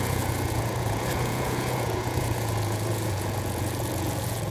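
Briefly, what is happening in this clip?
Motorcycle riding along a road.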